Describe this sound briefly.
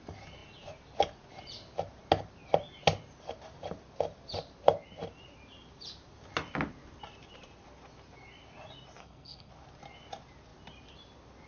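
Screwdriver and small screws clicking and tapping on the metal and plastic terminal block of a vintage Berda Snackwicher sandwich toaster as it is taken apart.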